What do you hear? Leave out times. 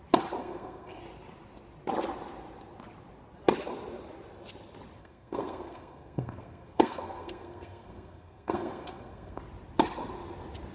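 Tennis rally.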